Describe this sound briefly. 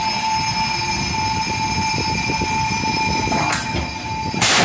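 A Mk 45 5-inch naval gun fires two single rounds.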